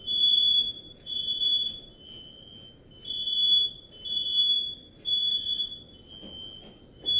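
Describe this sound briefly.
Residential smoke alarm sounding the three-beep fire pattern.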